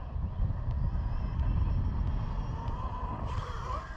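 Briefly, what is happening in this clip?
Brushless Arrma RC truck driving over grass, its electric motor whining up in rising bursts as it accelerates, with a few sharp knocks, over a loud low rumble.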